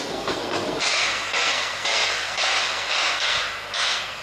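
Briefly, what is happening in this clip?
A diesel-hauled narrow-gauge train passes close, running steadily, its wheels clicking over the rail joints.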